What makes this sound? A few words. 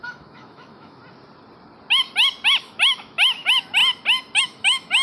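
parakeet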